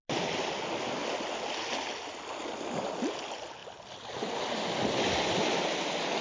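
Small waves washing onto a lakeshore: a steady rushing of water that swells and eases, thinning out about halfway through before building again.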